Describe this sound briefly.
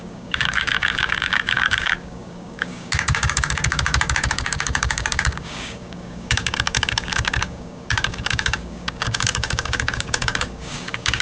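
Typing on an Anne Pro 2 60% mechanical keyboard fitted with Gateron Red linear switches, lubed with vaseline and lemon/orange juice, on a deskmat.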